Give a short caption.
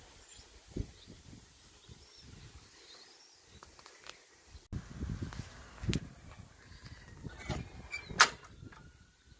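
Hinged aluminium toolbox door on a truck body being shut and opened with its chrome paddle latch: several sharp metallic clicks and knocks.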